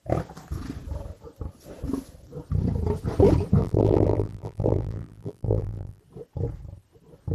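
Lion growling and snarling at a kill. A loud, drawn-out stretch comes in the middle, then it breaks into a run of short growls, each under a second long, near the end.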